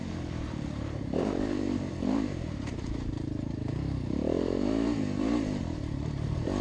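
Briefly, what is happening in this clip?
Engines revving up and down again and again, several at once, loud throughout, with the pitch climbing and dropping in repeated sweeps.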